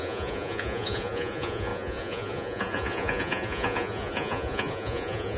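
KitchenAid Artisan stand mixer running steadily with its dough hook, kneading bread dough. A spoon clinks several times against a small ceramic bowl around the middle.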